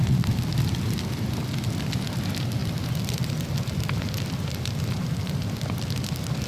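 Brush pile of dry branches and leaves burning: a steady low rush with scattered sharp crackling pops.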